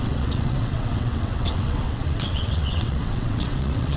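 Outdoor street ambience: a steady low rumble of distant traffic or wind, with scattered light clicks and a few short high chirps.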